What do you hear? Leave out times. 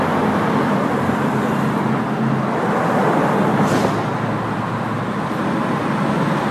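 Loud, steady city street traffic noise.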